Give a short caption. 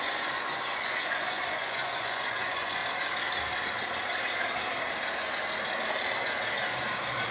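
Model trains running on the layout: electric motors and wheels on the rails make a steady mechanical whirr and rattle.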